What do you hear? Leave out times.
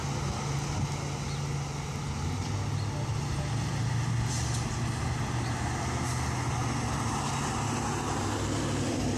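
IC CE school bus engines running steadily as the buses idle and move off.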